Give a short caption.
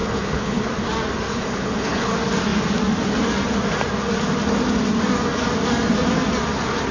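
Honeybees buzzing at a hive entrance: many bees flying in and out of the entrance hole, making a steady hum.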